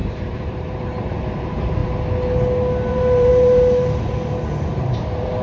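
Distant outdoor tornado warning siren holding a steady alert tone that swells louder about halfway through, then eases. A dense low rumble lies underneath.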